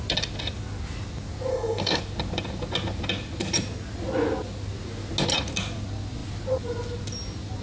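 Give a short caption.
Metal gearbox parts of an old electric chainsaw clinking and scraping as they are handled and fitted.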